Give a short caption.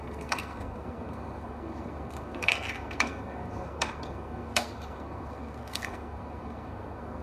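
Irregular sharp taps and clicks of a steel spoon striking raw eggs to crack them open, with eggshells clinking against bowls, over a steady low hum.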